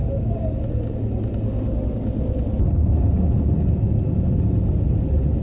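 Steady low rumble of a vehicle driving, heard from on board.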